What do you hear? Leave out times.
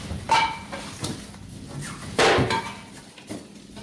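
Sheet-metal barbecue grill parts clanking against each other as they are handled and set down.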